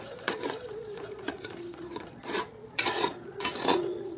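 Long metal spoon stirring and scraping in an aluminium cooking pot of frying onion-and-spice masala just loosened with a little water, with a faint sizzle. Sharper clinks come about three seconds in and just before four seconds. A faint tone slowly falling in pitch runs underneath.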